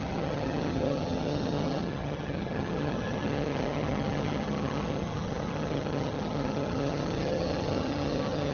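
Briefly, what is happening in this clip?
A pack of classic 50 cc two-stroke mopeds running together at speed.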